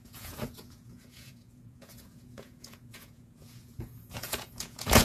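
Packaged new briefs being handled: scattered soft rustles and crinkles, growing busier near the end with one louder rustle about five seconds in, over a faint steady low hum.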